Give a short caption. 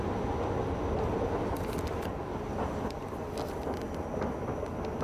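Steady mechanical rumble of a long inclined moving walkway running.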